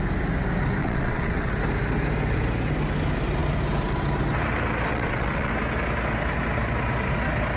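Diesel tractor engine idling, a steady low rumble, with a fuller, rougher noise in the middle range coming in about halfway through.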